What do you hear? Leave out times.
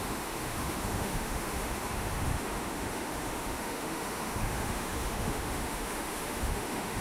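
Floodwater rushing down a street in a fast, steady torrent, churning around submerged cars.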